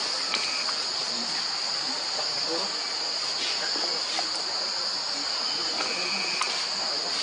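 Steady high-pitched drone of forest insects, with a few faint clicks scattered through it.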